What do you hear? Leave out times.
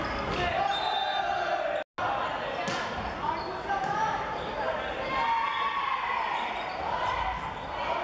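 Volleyball rally in a sports hall: sharp knocks of the ball struck by hands and hitting the floor, with players shouting over a steady hall din.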